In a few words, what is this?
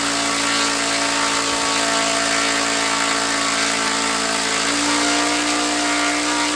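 model aircraft engine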